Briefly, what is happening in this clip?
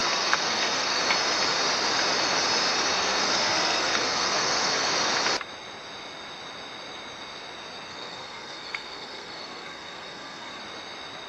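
Tropical forest insects chirring at night, a steady chorus of crickets and similar insects picked up by a trail camera's small microphone.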